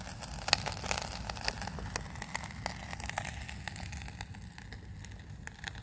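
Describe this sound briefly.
Campingaz cartridge camping stove burning under a stainless steel mug of pasta in boiling water: a steady hiss with many small pops and crackles.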